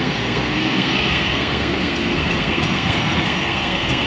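Airbus A320-214 airliner on final approach with its landing gear down, its two CFM56-5B turbofan engines running at approach power: a steady rushing jet noise with a faint thin high tone, swelling slightly about a second in.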